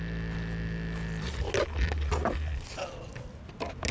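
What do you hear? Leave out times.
Steady electrical hum of several fixed tones from a landed quadcopter and its brushless camera gimbal.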